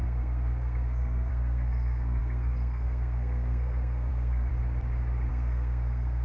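Steady low rumble and hum of outdoor background noise, with a few faint, brief high chirps scattered through.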